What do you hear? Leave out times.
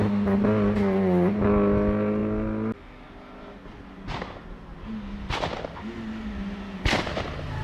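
Rally cars racing past on a tarmac stage one after another, engines revving high and dropping through gear changes.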